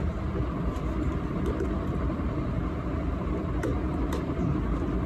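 Steady low background rumble, with two light clicks about three and a half seconds in, half a second apart, as the metal post box is handled. The buzzer is not sounding.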